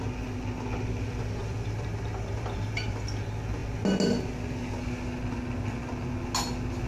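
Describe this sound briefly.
Metal clinks from a stainless-steel oil dispenser being opened and tipped against a frying pan to pour oil. There are a few scattered clinks.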